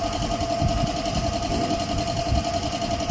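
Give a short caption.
An air-fed paint spray gun hissing over the steady drone of a running motor, the hiss cutting out briefly a few times as the trigger is released, with a few sharp knocks.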